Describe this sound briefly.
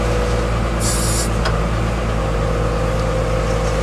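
Wheel loader's diesel engine running steadily as the machine drives, with a steady whine over the engine note.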